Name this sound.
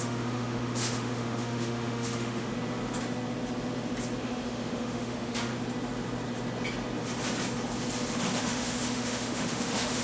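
powder pouring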